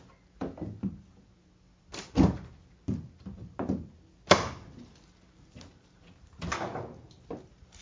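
Weathered wooden door being worked open: a string of knocks and thuds, the sharpest and loudest about four and a half seconds in, then a longer scrape near the end as it swings.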